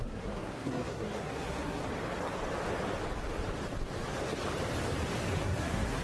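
Ocean waves breaking and surf rushing, with wind buffeting the microphone. Near the end the sound drops suddenly and turns duller.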